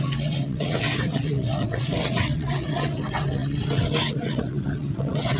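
Knife slicing soft white seafood flesh on a wooden board: repeated rasping, scraping cuts of the blade through the flesh and against the wood, over a steady low background rumble.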